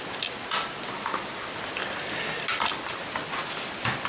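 A handful of light plastic clicks and taps from hands handling a netbook's plastic underside and working its battery release latches, in two small clusters about a second in and near three seconds.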